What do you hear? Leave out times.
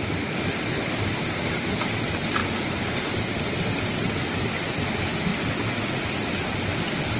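Steady rushing background noise, with a few faint crunches as a raw cucumber is bitten and chewed.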